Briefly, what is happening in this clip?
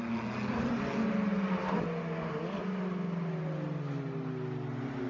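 Sports car engines on a race circuit, a Ferrari 458's V8 among them. The cars rev hard and pass by, engine pitch climbing through the revs, stepping with gear changes and falling away as they go past.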